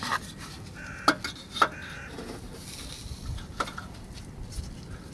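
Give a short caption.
Hand spanner work on the 16 mm gearbox-mounting bolts: scattered sharp metallic clicks and knocks.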